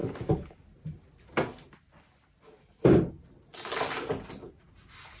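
Hardback books being handled on a wooden table. There is a light knock about a second in and a sharper, louder knock about two and a half seconds in as a book is set down. Paper rustles as pages are turned near the end.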